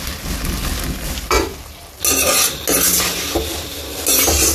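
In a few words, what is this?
wok stirring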